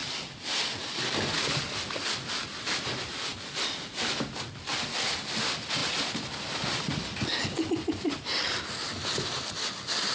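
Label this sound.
plastic bag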